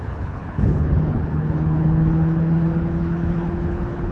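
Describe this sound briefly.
Road traffic running steadily, with engines humming under the noise of tyres.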